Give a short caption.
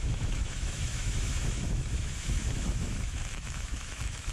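Wind buffeting the microphone in gusts, over a steady rushing hiss.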